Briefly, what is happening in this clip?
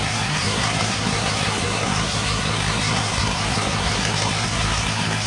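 Farmtrac tractor's diesel engine running loud and steady, pulling a disc harrow in a harrow-pulling contest.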